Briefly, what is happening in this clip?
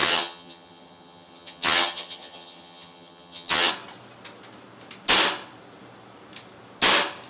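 Umarex Glock 19 Gen 3 non-blowback CO2 pistol firing .177 steel BBs, one shot at a time.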